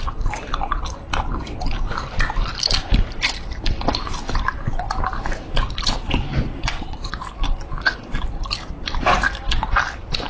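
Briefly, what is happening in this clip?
Close-miked biting and chewing of a tall yellow jelly.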